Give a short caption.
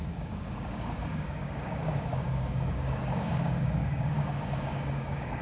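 Motor vehicles idling and running in slow traffic, a steady low engine hum whose pitch shifts now and then.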